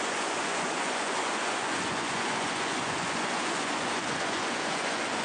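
Muddy floodwater rushing and churning as it pours over an overflowing river embankment, a steady, even rush of water.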